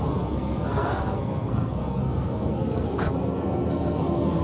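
Motorcycle engine running steadily under way, mixed with steady wind and road noise.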